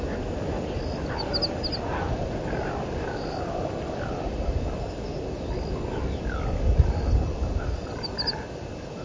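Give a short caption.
Frogs calling in a chorus of short croaks and chirps.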